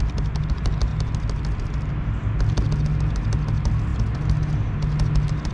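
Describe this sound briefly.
A steady low hum with faint light clicks.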